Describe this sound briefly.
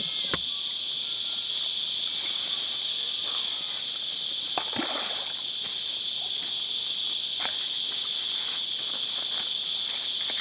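Loud, steady chorus of cicadas, a continuous high-pitched buzz.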